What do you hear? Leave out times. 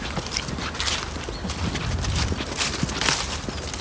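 Footsteps of a person walking on grass, a steady run of soft short steps at a walking pace.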